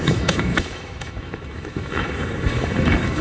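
Fireworks going off: a few sharp bangs, the loudest about half a second in and another near the end, over a low rumble.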